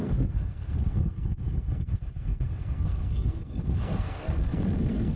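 Loud, irregular low rumble of highway vehicle noise with wind buffeting the microphone.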